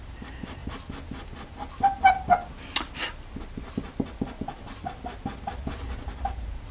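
Pastel pencil scratching on textured pastel paper in many short, quick strokes as the boat's hull is shaded dark. A few louder short sounds come close together about two to three seconds in.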